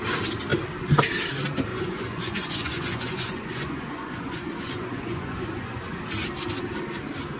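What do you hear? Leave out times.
A cloth rubbing and wiping over a wooden surface, with a few sharp knocks of wood being handled.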